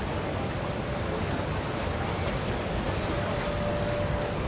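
Steady outdoor wash of boat engines and water, with some wind noise.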